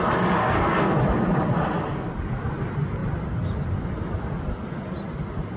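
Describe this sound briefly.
A regional jet with rear-mounted engines passing overhead in a climb: a steady jet rush with a faint falling whine.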